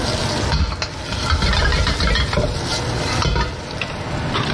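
Parboiled potato quarters frying in hot olive oil with a steady sizzle as they are stirred and tossed in the pan. A few sharp knocks and scrapes come from the utensil against the pan.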